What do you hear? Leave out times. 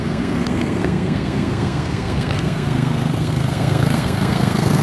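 Several quarter midget race cars with Briggs & Stratton Animal single-cylinder engines running at racing speed, their engine notes shifting in pitch as the cars go around the track.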